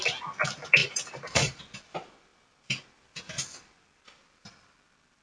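Computer keyboard typing: a quick run of key clicks for about two and a half seconds, then a few scattered clicks.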